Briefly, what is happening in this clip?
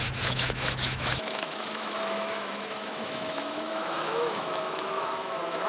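A crayon rubbed in quick, scratchy strokes over paper taped to a gravestone's carved face.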